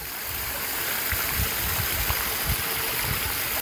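Steady rushing of running water, growing slightly louder, with a few irregular low bumps; it drops off abruptly just before the end.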